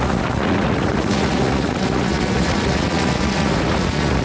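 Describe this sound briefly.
Multirotor drone's motors and propellers running steadily in a hover, a low even hum heard from on board, with wind noise on the microphone.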